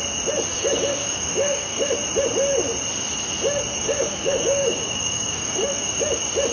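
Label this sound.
owl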